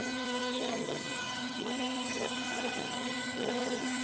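CNC wood carving router running and cutting a wood panel: a steady spindle whine with a tone that rises and falls roughly once a second as the head moves.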